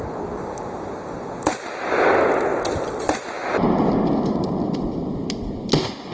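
Three sharp shots from a Ruger SP101 snub-nosed .357 Magnum revolver with a 2.25-inch barrel, the first about one and a half seconds in, the next under two seconds later, the last over two seconds after that, each short with a brief ring.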